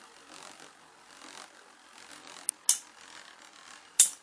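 Two Beyblade spinning tops whirring across a plastic stadium bowl, with sharp clacks as they strike each other: two close together a little under three seconds in and one more near the end.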